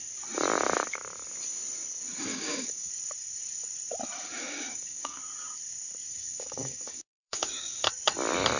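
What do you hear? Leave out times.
Crickets chirring steadily at night.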